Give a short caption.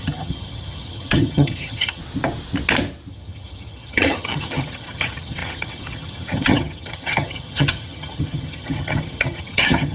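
Wavy snap ring being pried and worked out of a 47RE transmission's steel forward clutch retainer with a pick: irregular small metal clicks and clinks, a few sharper ones among them.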